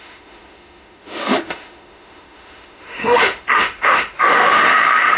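A man's raspy villain laugh: a few short bursts, then a long drawn-out rasping hold near the end.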